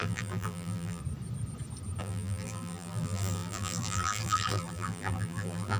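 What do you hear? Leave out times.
Scattered sharp clicks and knocks over a low steady rumble.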